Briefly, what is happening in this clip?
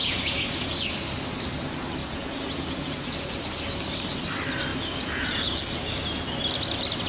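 Birds singing and calling.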